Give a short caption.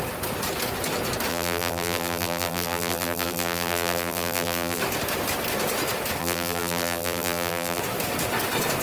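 Round baler running, driven by a tractor: a steady engine hum with a fast, continuous mechanical rattle from the baler's drive.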